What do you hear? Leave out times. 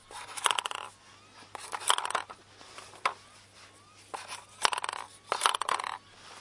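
Wooden parts of a homemade ping pong ball shotgun scraping and clattering as it is worked and loaded with balls.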